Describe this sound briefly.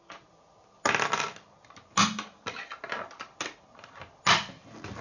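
K'nex plastic rods and connectors clicking as they are snapped together and set down on a wooden tabletop: irregular sharp clicks and taps.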